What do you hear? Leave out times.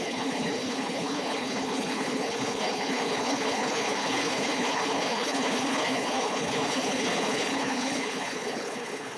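Thameslink Class 700 electric multiple unit moving along the platform line, its traction equipment giving a steady whine of several high tones over the rumble of wheels on rail.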